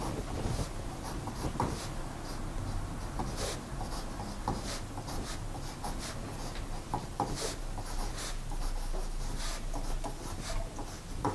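Pen tip scratching on drawing paper while hand-lettering capital letters: faint short strokes, irregular and separated by brief pauses.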